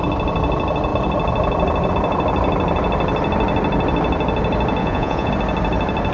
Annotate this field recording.
One of the most noticeable sound of Brussels are the traffic light bleeps, which play fast when you can cross and slow when you cannot. There loudness responds to noise. A loud sound increases the volume, which reduces again when it is quieter.